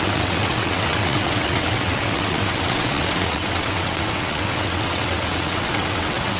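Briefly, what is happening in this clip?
Tomato harvester running steadily: a low engine hum under a constant rush of machinery noise.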